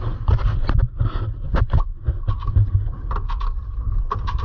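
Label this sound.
outboard motor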